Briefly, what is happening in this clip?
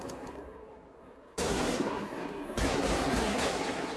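Automatic rifle fire from a film soundtrack.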